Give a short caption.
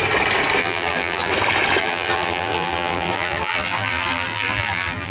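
Liquid pesticide mix poured from a metal spouted can into a plastic backpack sprayer tank.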